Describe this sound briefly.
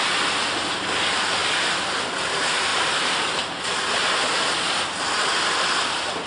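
Small carton packaging line running, with conveyor belts, tape sealer and sticker labeller.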